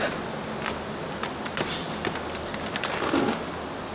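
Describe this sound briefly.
Thick foil packaging wrap crinkling and tearing as it is pulled off by hand, with many sharp crackles.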